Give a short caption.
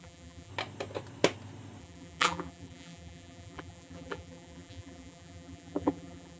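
Steel pot of water heating on the stove, with irregular sharp ticks and pops, about a dozen in all, over a steady low hum.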